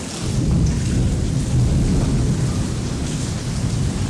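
Heavy rain pouring in a thunderstorm, with a deep rumble underneath throughout.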